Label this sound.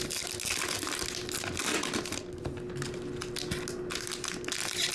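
foil wrapper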